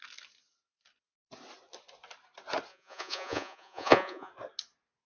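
Unpacking noise: a cardboard box being tipped and handled on a wooden workbench as a bubble-wrapped reciprocating saw is pulled out, with rustling and scraping and a single thump a little after three and a half seconds in.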